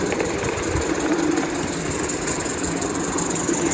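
Narrow-gauge live-steam garden-railway locomotives running on the track, giving a steady hiss of steam over a constant lower running noise.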